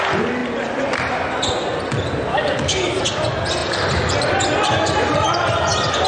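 Hall ambience at a basketball game: a steady hum of spectator voices with scattered sharp knocks of a basketball bouncing on the hardwood court.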